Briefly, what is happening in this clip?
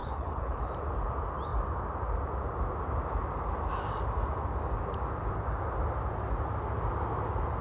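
Wind buffeting the microphone over a steady outdoor hiss.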